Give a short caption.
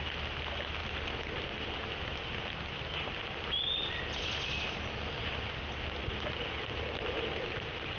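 Steady rain pattering in woodland, with three short bird chirps.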